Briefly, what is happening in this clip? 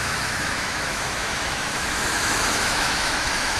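Jet engines of a Luftwaffe Airbus A310 running as the airliner rolls along the runway after landing: a steady, loud rush with a deep rumble underneath.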